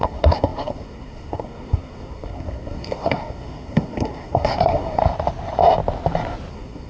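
Irregular clicks, knocks and rustles of a person moving about inside a van and climbing out through its door, with the sharpest knocks about a quarter second in and again around five to six seconds in.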